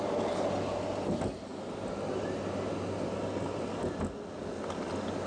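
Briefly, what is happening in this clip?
Steady vehicle running noise with a low hum, broken by a few sharp knocks and bumps.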